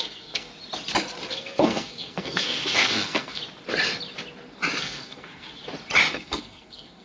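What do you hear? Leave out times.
Irregular knocks, bumps and scrapes.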